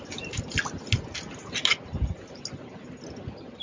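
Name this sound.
fishing tackle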